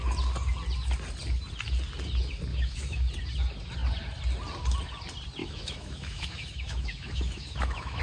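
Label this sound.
chicken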